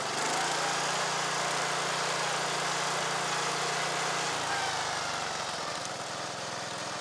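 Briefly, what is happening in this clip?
Small engine of a miniature-railway speeder running as it rides along the track.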